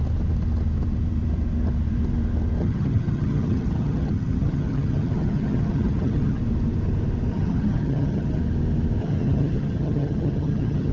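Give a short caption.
Steady drone of a high-wing light airplane's engine and propeller in cruising flight, heard from inside the cabin.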